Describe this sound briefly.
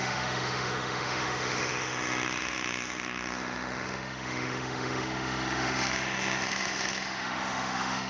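A New Holland 3630 tractor's three-cylinder diesel engine running steadily under load as it pulls a disc harrow through the soil.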